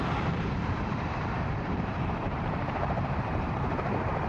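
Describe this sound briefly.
Boeing 737 MAX 8's CFM LEAP-1B turbofans on landing approach.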